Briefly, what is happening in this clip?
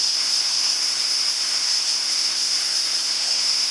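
Water running and splashing into a koi pond, a steady hiss with a bright high edge.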